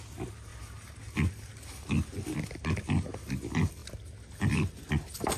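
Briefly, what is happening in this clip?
Pigs grunting: short, quiet grunts at irregular intervals.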